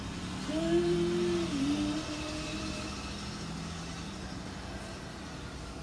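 A voice humming or singing a few held notes, the notes fading out about two seconds in, over a steady low hum.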